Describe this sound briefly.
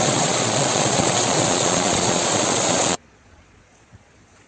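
Fast, muddy river rapids rushing over rocks, a loud steady roar of water.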